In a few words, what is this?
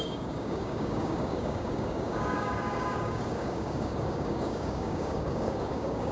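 subway train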